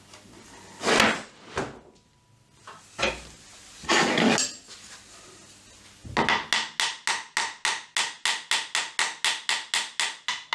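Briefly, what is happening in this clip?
A hammer tapping the ends of a stack of wood strips to knock them into line.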